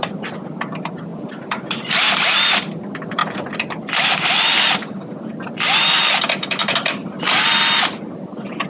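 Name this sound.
power drill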